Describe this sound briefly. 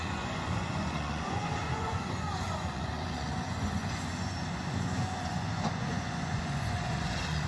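Diesel engines of a hydraulic excavator and a backhoe loader running steadily under load while cutting and moving earth.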